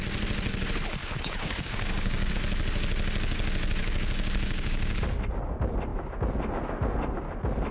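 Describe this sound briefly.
Long, continuous burst of automatic fire from an Auto-Ordnance Thompson submachine gun in .45 ACP, drum-fed, the shots too rapid to pick apart.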